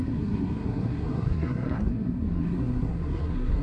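Motorcycle engine running with a steady low rumble. A vehicle horn gives one short toot about one and a half seconds in, and near the end a faint tone slowly rises in pitch.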